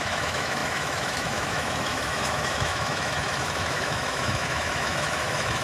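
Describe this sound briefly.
Massey Ferguson farm tractor's diesel engine running under load as it works across a field pulling a rear-mounted implement.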